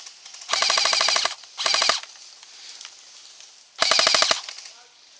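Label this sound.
airsoft gun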